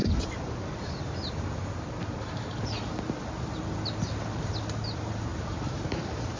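A thump as the camera is set down on the ground. Then faint, short, high bird chirps come now and then over a steady low hum.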